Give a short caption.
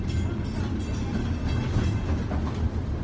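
PCC streetcar running along the track, heard from inside the car: a steady low rumble of wheels on rail.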